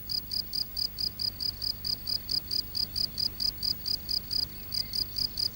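A cricket chirping steadily in the grass: a faint, even train of short high-pitched chirps, about five a second.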